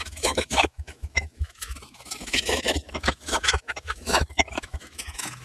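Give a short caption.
A knife cutting raw chicken thighs on a plastic cutting board, with irregular taps and scrapes, as pieces of meat are dropped into glass canning jars.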